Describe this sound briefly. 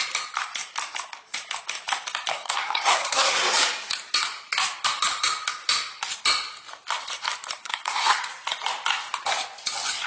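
Steel spoon beating eggs in a stainless steel bowl: rapid, continuous clinking of the spoon against the bowl.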